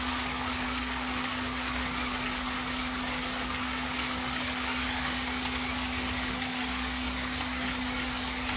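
Handheld immersion blender running steadily at one speed, blending cashew nuts with water: a constant motor hum under an even whirr.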